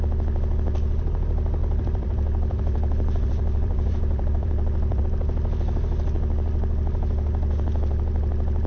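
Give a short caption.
Ski-Doo Skandic 900 ACE snowmobile's three-cylinder four-stroke engine idling steadily.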